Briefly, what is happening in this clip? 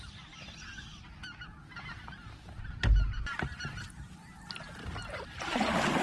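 A flock of geese honking faintly, many calls overlapping.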